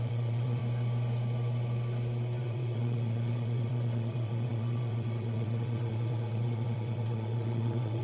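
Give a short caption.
Electric potter's wheel running steadily: a continuous low motor hum with fainter steady tones above it.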